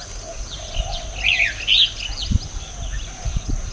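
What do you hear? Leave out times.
Small birds chirping.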